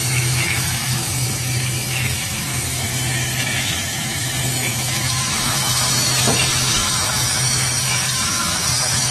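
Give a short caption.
Small electric motor turning an assembled single-cylinder model engine kit through its belt: a steady hum with faint light clicking from the moving parts.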